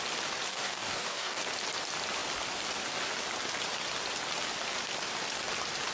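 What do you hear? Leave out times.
Steady rain falling on a surface: a constant hiss of rain with many individual drop hits ticking through it.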